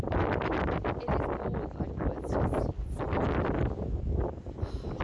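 Strong wind buffeting the microphone in irregular gusts.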